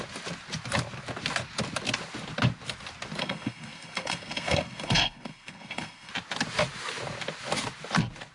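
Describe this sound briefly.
Plastic centre-console trim of a Ford Mondeo Mk4 being handled and pressed back into its clips around the gear lever and cupholder: a series of irregular clicks, snaps and knocks with light rustling.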